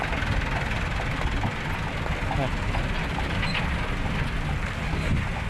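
Diesel engines of loaded light 4x4 dump trucks running as they climb a muddy road, a steady low drone.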